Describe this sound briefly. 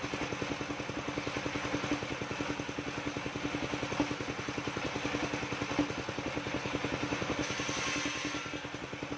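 Engine of a portable circular sawmill running steadily.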